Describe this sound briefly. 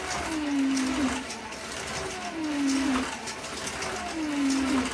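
1:32 slot cars' small electric motors whining as they lap an oval track.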